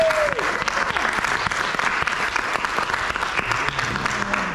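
Audience applauding, a dense patter of clapping that starts to die away near the end, with one short high cheer from the crowd at the very start.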